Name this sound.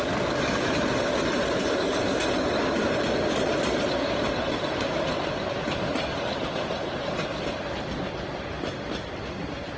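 diesel railcar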